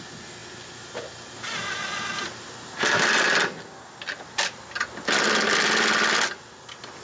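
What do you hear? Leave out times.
Cordless impact wrench run in short bursts, three loud ones and a shorter, quieter one before them, driving lug nuts onto a pickup truck's wheel.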